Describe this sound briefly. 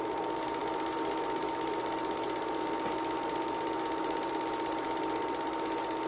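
Steady mechanical whir and fast, even clatter of a film projector running, with a constant whine.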